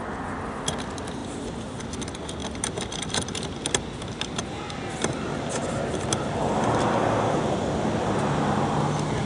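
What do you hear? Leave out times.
Small metallic clicks and rattles of bolts and a metal license plate being handled and hand-threaded into a bolt-on license plate bracket.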